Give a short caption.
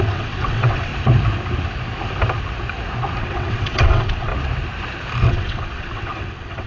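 Onboard sound of an Elliott 6 Meter sailboat under way: wind buffeting the microphone and water rushing past the hull, with scattered clicks and knocks from the rigging and deck fittings.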